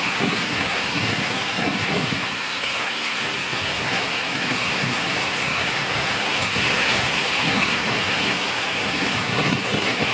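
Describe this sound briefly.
Steady rain shower falling on leaves and undergrowth: an even, unbroken hiss.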